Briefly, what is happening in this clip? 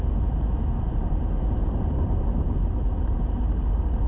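Steady rumble of a vehicle driving along an unsealed gravel road: tyre and road noise, heaviest in the deep bass, holding an even level throughout.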